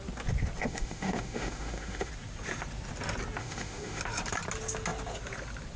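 Light clicking and handling noises from a hair straightener's plastic housing, wires and circuit board being fitted back together by hand, with one sharper click about two-thirds of the way through.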